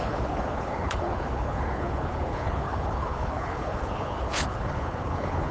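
Crows cawing over steady outdoor background noise, with a sharp click about half a second in and a short hiss a little past the middle.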